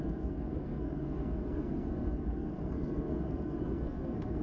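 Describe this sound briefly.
Steady cabin noise inside a Boeing 737 taxiing: an even low engine and air rumble with a few faint steady hums above it.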